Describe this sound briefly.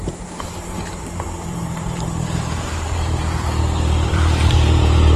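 A motorcycle approaching along the road, its low engine hum growing steadily louder.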